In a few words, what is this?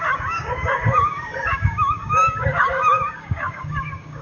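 animal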